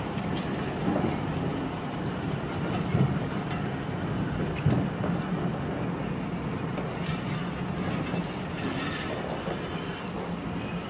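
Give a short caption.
Class 306 electric multiple unit coaches being hauled slowly past, a steady rolling rumble of wheels on rail with occasional knocks and clanks, fading gradually as the unit passes.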